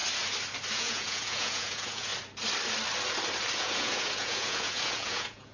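Aluminium foil crinkling and rustling as hands wrap it tightly around a gammon joint. It pauses briefly about two and a half seconds in, then gets louder.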